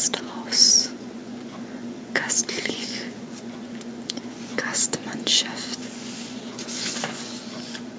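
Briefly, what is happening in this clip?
Soft whispering.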